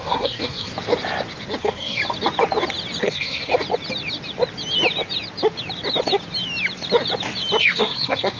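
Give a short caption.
Chickens clucking in quick runs of short clucks, with many brief high chirps falling in pitch over the top.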